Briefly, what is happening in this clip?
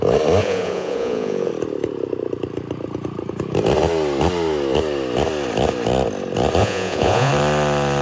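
Homelite Super XL-925 82cc two-stroke chainsaw engine revved at full throttle with no load and the governor blocked, running lean and starving for fuel, its revs falling away and climbing again a few times.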